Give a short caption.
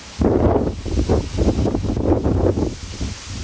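Steady outdoor hiss.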